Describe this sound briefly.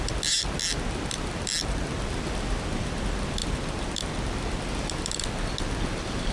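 Small fly reel's click-and-pawl ratchet buzzing in spells while a luderick is played on the fly rod.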